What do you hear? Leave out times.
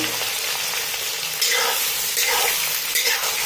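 Freshly added sliced onions sizzling in hot mustard oil in a kadhai, the first stage of frying them to golden. A steel spoon stirs them.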